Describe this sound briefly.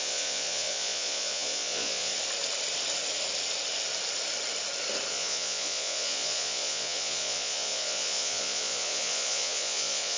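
Steady sizzling of spice paste frying in mustard oil in an aluminium pressure cooker as chopped ridge gourd pieces are added and stirred in with a ladle.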